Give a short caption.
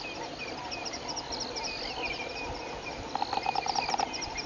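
Bush ambience of calling wildlife.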